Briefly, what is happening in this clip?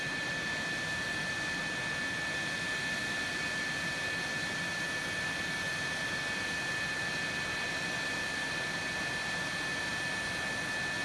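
Jet turbine running steadily at idle: a constant rushing noise under an unchanging high whine.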